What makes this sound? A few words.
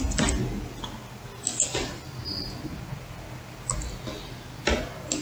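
computer mouse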